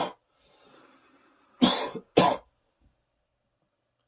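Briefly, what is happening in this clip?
Water bubbling in glass bongs during two long hits, with a few small clicks.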